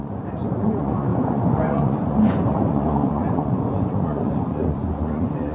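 Low rumble of a passing vehicle, building to its loudest about halfway through and then easing off, with faint voices over it.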